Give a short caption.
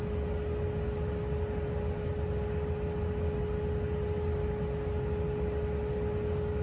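Cabin noise of an Airbus A320-212 climbing out, heard at a window seat over the wing: a steady low rumble and rush of air from the airframe and its CFM56 engines, with a clear unwavering hum running through it.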